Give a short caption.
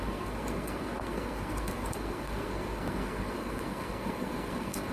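A few faint, scattered clicks of a computer mouse and keyboard.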